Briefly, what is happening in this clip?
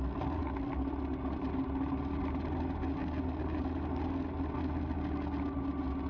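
Royal Enfield Himalayan's single-cylinder engine running steadily at low speed.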